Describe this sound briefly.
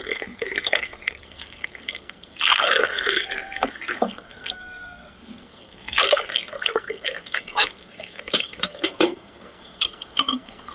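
Fruit drink poured from a glass jar into small drinking glasses.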